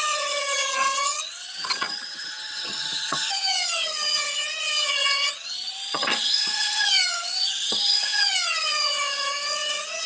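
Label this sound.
power tool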